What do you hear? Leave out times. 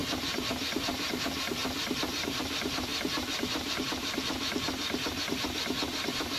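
Steam traction engine running with a fast, even beat of its exhaust and moving parts.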